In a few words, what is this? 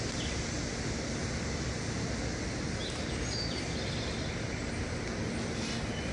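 outdoor ambience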